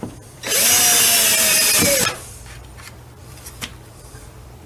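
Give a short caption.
Cordless drill with a Phillips bit driving screws up through the net's edge into a plastic golf cart roof.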